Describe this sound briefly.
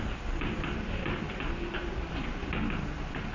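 Stylus tapping and scraping on a touchscreen during handwriting: faint, irregularly spaced clicks, a dozen or so.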